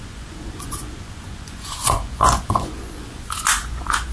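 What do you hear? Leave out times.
Crinkles and clicks of the plastic sheeting, canvas and paint cups being handled on a plastic-covered acrylic-pouring table.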